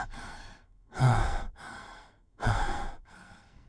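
A man's heavy, sighing breaths: three long breaths, each followed by a shorter one, the second and third opening with a low groan.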